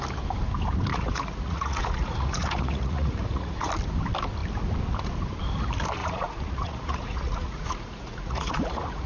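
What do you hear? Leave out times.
Water lapping and splashing against the hull of a small wooden outrigger canoe, over a steady low wind rumble on the microphone, with scattered small clicks and knocks throughout.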